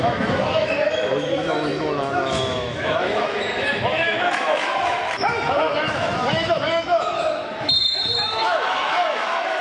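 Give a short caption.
Live basketball game sound in a school gym: a ball bouncing on the hardwood court among players' and spectators' shouting voices, echoing in the hall.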